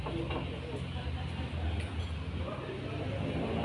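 Dining-room background: indistinct chatter of diners over a steady low rumble.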